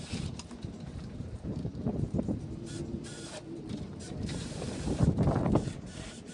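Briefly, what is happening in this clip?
Pruning work on branches: irregular clicks, snaps and rustling as cherry branches are cut and handled.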